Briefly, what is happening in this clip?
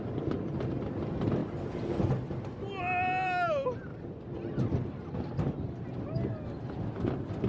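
Tilt-A-Whirl ride running at speed: a steady rumble and clatter from the spinning car and its platform.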